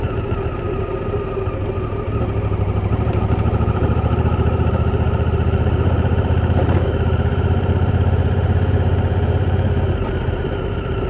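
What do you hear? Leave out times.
Honda Africa Twin's parallel-twin engine running while the bike is ridden, its revs rising and easing gently.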